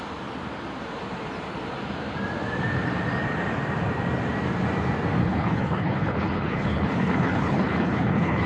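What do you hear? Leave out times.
Boeing 737-800's CFM56-7B jet engines running steadily as the airliner rolls on the runway.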